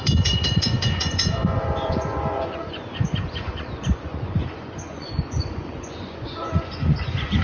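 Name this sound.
train horn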